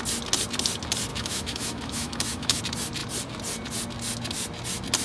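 Trigger spray bottle pumped rapidly, squirting coil cleaner into a radiator's fins: an even run of short spraying hisses, about four a second.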